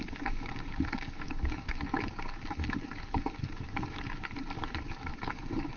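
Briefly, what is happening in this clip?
Underwater coral-reef crackle: a steady bed of dense tiny clicks and pops, typical of snapping shrimp, with a few louder single clicks.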